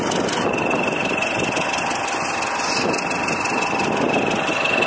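An engine running steadily with a constant high-pitched whine over it; the whine steps up slightly in pitch under a second in.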